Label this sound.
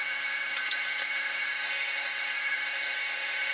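electric buzz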